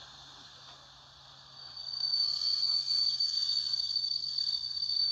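Steam locomotive letting off steam: a faint hiss that turns, about one and a half seconds in, into a loud steady hiss with a high whistling tone running through it.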